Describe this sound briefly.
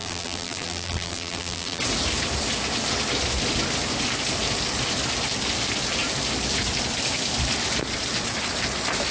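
Torrential thunderstorm downpour: a steady hiss of heavy rain, with many short sharp ticks from nearby drops striking.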